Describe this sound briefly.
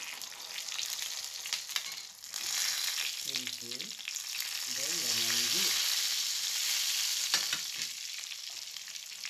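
Masala-coated vanjaram (seer fish) steak sizzling as it shallow-fries in hot oil in a small pan.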